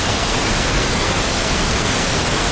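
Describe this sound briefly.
Steady, loud static hiss spread evenly from low to high pitch, with no other sound on top of it.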